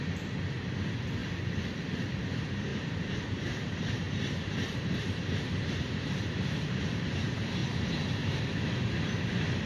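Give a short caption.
Freight train's hopper cars rolling past.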